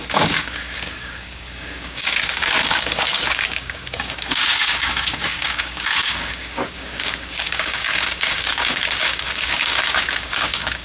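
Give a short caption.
Crinkling and crackling of a plastic tarp being handled and pierced to fit metal grommets, with scattered clicks.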